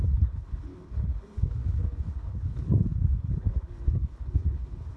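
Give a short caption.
Wind buffeting a phone's built-in microphone.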